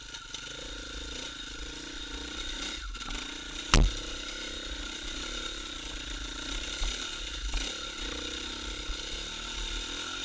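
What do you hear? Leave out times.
KTM 450 EXC enduro bike's single-cylinder four-stroke engine running under changing throttle while the bike is ridden over rutted forest singletrack, with a heavy low wind rumble on the microphone.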